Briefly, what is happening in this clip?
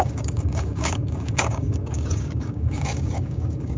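Ice being broken and scraped off a van's frozen door sill by hand: a string of sharp cracks, clinks and scrapes as pieces snap off, over a steady low rumble.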